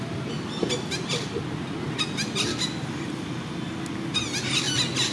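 Baby monkey giving high-pitched squeaks in several short bouts, ending in a rising squeal.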